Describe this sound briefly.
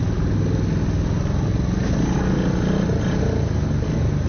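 A Honda Rubicon ATV's single-cylinder engine running steadily under way, heard close up, at a fairly even pace throughout.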